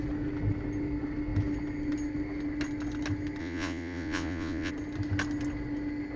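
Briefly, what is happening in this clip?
Car driving, heard from inside the cabin: a steady low rumble of engine and road with a constant hum, and scattered small clicks and rattles.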